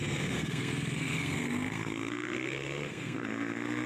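Small motorcycle engines passing close by, their engine notes rising as they pull away, one and then another about a second later.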